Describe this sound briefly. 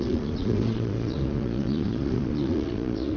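Outdoor ambience.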